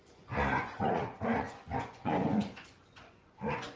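Dogs barking in quick bouts of short, sharp barks during rough play. One dog is a large yellow Lab-type and the other a small black dog.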